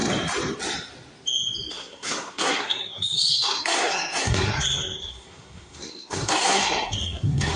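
Squash rally on a wooden-floored court: sharp strikes of racket on ball and ball on the walls, shoe soles squeaking briefly on the floor, and heavy thuds about four and seven seconds in. The rally ends near the end.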